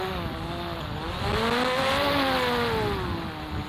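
DJI Mavic Pro quadcopter hovering close, its propellers whining with a pitch that rises to a peak about halfway and then sinks as the motors hold it in gusty wind. Wind rumbles on the microphone underneath.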